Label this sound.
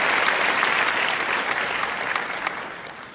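applause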